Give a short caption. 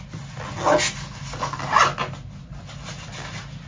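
Fabric organizer case rustling and rubbing as a small item is pushed into one of its pockets.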